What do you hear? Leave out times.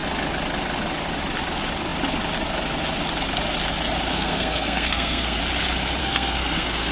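An ambulance van's engine idling steadily, with a low rumble under a constant hiss of outdoor noise.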